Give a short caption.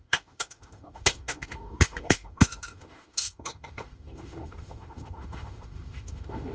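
A hand hammer striking a hot steel knife blank on a steel post anvil, each blow ringing.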